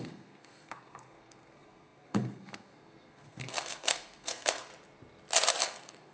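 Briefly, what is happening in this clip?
An F-II 3x3 speedcube's plastic layers clicking and clacking as it is turned quickly by hand, in long dense runs of rapid turns.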